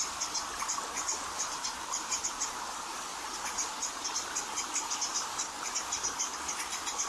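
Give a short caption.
Small waterfall running steadily over granite rock, a continuous rushing of water. Over it, a rapid high-pitched trilling chorus pulses on and off, breaking off several times.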